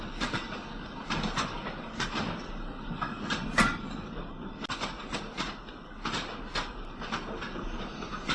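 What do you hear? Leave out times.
Model railway banana vans rolling along the track: a steady low rumble under a rapid, uneven run of small clicks from the wheels on the rails.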